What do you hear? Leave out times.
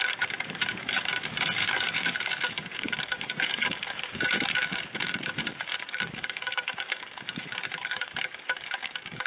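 Heavy rain.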